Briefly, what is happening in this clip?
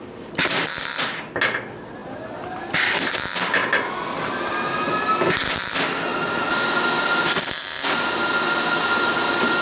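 Welder laying a series of short tack welds on steel sheet metal, joining a formed patch to an inner wheel well.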